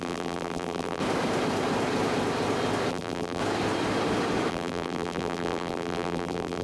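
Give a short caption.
Loud, steady engine-room din of a Great Lakes freighter: the ship's large diesel main engine and surrounding machinery running, a continuous deep hum with a constant mechanical clatter.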